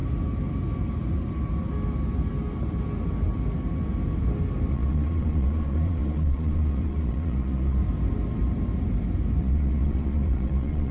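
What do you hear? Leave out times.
Steady cabin noise inside an Airbus airliner in flight: the low rumble of the engines and rushing air, with a faint steady whine that drifts slightly lower in pitch.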